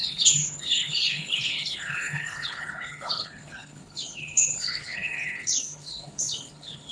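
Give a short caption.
Early-morning dawn chorus of several songbirds: a dense run of short, overlapping chirps and whistled phrases, with a faint steady low hum beneath.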